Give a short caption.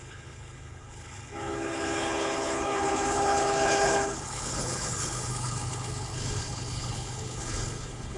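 Freight locomotive air horn blowing a chord of several notes over the engine's rumble: a short blast.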